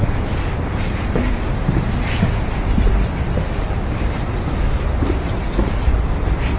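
Footsteps of someone walking, irregular, about one step a second, over a steady low rumble.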